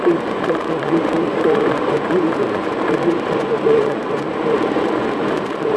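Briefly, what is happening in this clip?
Steady road and tyre noise of a car cruising at highway speed, heard from inside the car.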